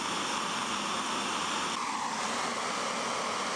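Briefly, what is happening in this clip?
Homemade kerosene-fuelled turbojet engine starting and running, its exhaust nozzle fitted with an inner cone and flow-straightening vanes.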